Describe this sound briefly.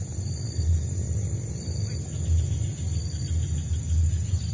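Crickets chirring in a steady high-pitched drone.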